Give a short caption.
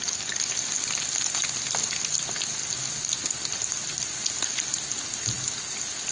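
Green bean patties in egg batter sizzling in hot oil in a frying pan.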